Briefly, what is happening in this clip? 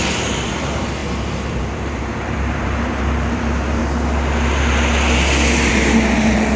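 Heavy diesel trucks, among them an Isuzu container truck, driving past and pulling up a bridge ramp: a steady engine drone with tyre rumble that swells several times as each truck goes by.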